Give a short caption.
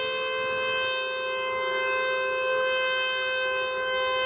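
Federal Signal Eclipse 8 outdoor warning siren sounding its steady Alert tone for a weekly test: one unbroken pitch with a weird, rough noise in it that comes from the siren itself.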